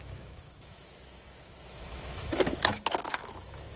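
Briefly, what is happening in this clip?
A car tyre rolling slowly over asphalt with a low rumble, crushing small plastic objects with sharp cracks and snaps, in three passes.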